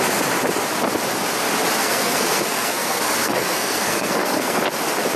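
Open sea waves and wind rushing, with wind buffeting the microphone: a steady noise that cuts in suddenly just after the start.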